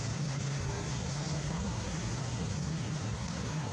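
Steady low hum with an even hiss underneath, and a faint single tick near the end.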